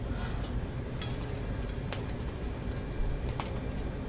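Kitchen blowtorch burning steadily as its flame sears prawns on a metal plate, with a few light clicks.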